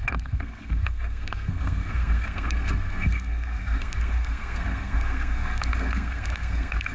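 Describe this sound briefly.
Strong wind buffeting the microphone with a constant low rumble, over water rushing and splashing against the hull of a 29er skiff sailing fast in heavy air, with frequent sharp splashes and knocks.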